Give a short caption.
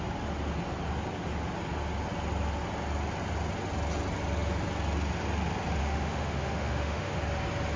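Steady, continuous idling rumble with a low hum from a standing diesel express train at the platform, its engines or generators running while it waits to depart.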